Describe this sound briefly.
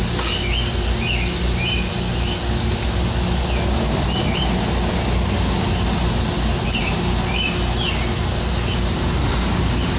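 Small birds chirping again and again over a steady low background hum, with a few sharp clicks scattered through.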